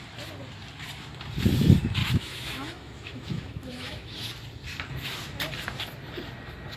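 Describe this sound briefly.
Ceramic bowls clinking as they are carried and set down on a tiled floor.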